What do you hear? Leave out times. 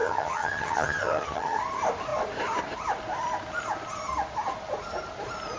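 A litter of young Lagotto Romagnolo puppies, about three weeks old, whimpering and squeaking almost without pause: many short, high cries rising and falling and overlapping. A steady faint hum runs underneath, and there are a couple of soft knocks.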